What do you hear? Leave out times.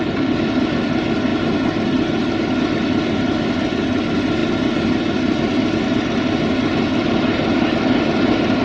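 Steady machinery drone of grain loading: grain running off a tipper truck onto a moving belt conveyor and down into a hopper wagon, with engines running underneath.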